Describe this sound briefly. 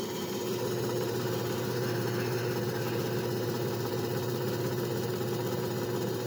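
A series of light clicks and knocks as a DVD is handled and seated in a JFJ Easy Pro disc repair machine.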